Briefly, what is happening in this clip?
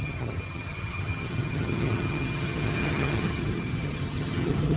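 Jet airliner's engines passing close by.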